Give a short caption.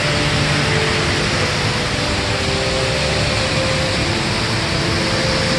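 Steady rush of the Rain Vortex indoor waterfall, a large column of water falling from the roof's opening into a pool below.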